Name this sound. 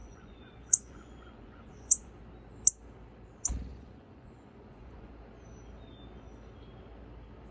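cardinal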